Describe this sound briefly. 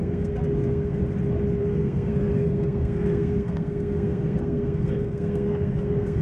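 Cabin noise of an Airbus A340-600 taxiing, heard from a window seat over the wing: a steady low rumble from its four Rolls-Royce Trent 500 engines and the rolling airframe, with a steady mid-pitched hum over it.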